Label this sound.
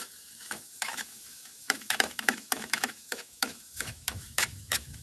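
mess tin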